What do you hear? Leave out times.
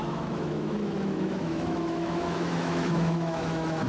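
Ferrari 458 Italia's V8 engine running as the car drives through a tunnel, with the tunnel's echo. The engine note shifts in pitch.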